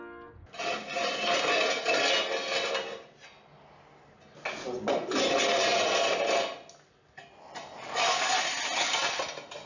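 Long-handled metal scraper dragged over a concrete wall, scraping off a dried termite mud tube: three long scrapes of about two seconds each.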